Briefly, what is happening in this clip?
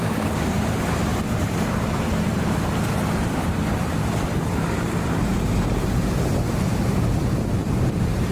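Powerboat engines droning steadily at speed, first the twin Mercury outboards of a Cruisers Yachts 34, with rushing water from the wake and wind buffeting the microphone.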